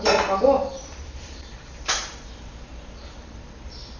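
Cookware being handled on a kitchen stove: a short creaking scrape in the first second, then one sharp clatter about two seconds in.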